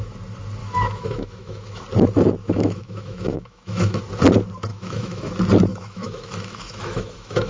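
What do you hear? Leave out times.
Bicycle towing a pet trailer over a paved road: a steady low rolling rumble with irregular rattles and knocks from bumps.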